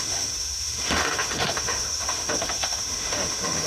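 Steady high-pitched drone of an insect chorus, crickets, over quiet outdoor background, with a short rustle and a sharp click about one and a half seconds in.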